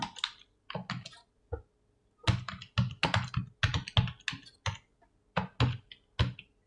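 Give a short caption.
Computer keyboard being typed on: several bursts of quick keystrokes separated by short pauses.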